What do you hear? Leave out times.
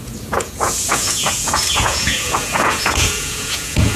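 Paper pages of a thick paperback handbook being flipped through in quick succession: a run of soft, irregular paper flicks.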